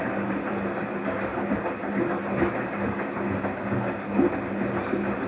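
Daewoo DWD-FT1013 front-loading washing machine turning its empty drum in a 95°C drum-cleaning wash: sudsy water sloshes and splashes inside over a steady hum from the drum motor.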